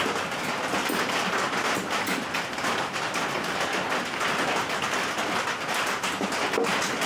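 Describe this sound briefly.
Porta-Power hand hydraulic pump being worked to press out the seized piston of a headless Witte hit-and-miss engine: irregular small clicks and creaks over a steady hiss.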